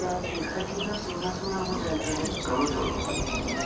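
Many small birds chirping in quick, overlapping high calls, over the low murmur of distant voices.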